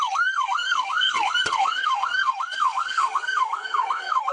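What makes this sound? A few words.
police siren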